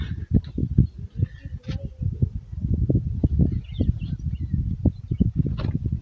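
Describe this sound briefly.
Gusty low rumbling of wind buffeting a phone microphone.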